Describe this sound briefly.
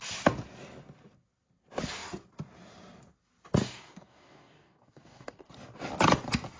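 Cardboard toy packaging being opened by hand: an inner box sliding out of its sleeve with long scraping rubs, mixed with knocks and taps.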